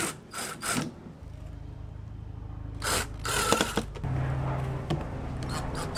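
Ryobi cordless drill driving a bolt through a plastic milk crate into a PVC pipe rod holder: the motor runs steadily from about one and a half seconds in, its pitch stepping up partway through. Sharp clatter of the plastic crate and pipe being handled comes in short bursts before and during the run.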